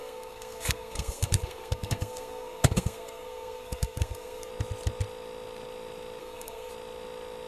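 Computer keyboard keystrokes in short clusters, a dozen or so light knocks over the first five seconds, over a steady electrical hum.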